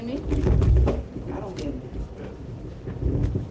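Indistinct voices of people talking, loudest about half a second in, with a few short sharp knocks.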